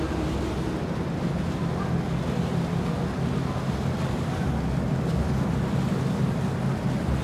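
Steady low rumble of a boat's engine on the water, mixed with wind noise on the microphone.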